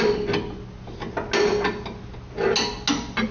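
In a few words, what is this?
wrench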